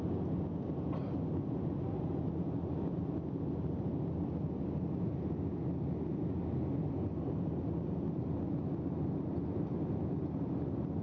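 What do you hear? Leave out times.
Steady cabin roar of an Airbus A321 climbing after takeoff, heard from a window seat over the wing: jet engine noise and rushing air, deep and even with no change in pitch.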